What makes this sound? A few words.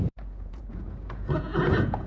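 horse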